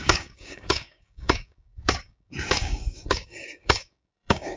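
Wooden stake being driven into the ground by hammer blows: eight sharp strikes, evenly spaced a little over half a second apart.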